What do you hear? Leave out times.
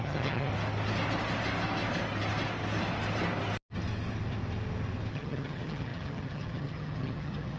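Heavy diesel construction machinery running steadily, a constant low engine drone.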